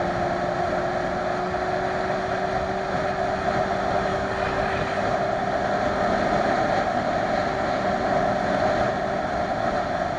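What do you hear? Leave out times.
Motorcycle engine under way, its pitch rising slowly as it pulls.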